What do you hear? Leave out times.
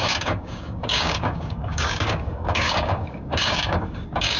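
Land Rover LR4 spare tire carrier winch being hand-cranked.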